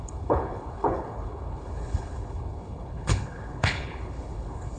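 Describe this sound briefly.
Oak Ridge Mystic recurve bow shot: two soft knocks come first.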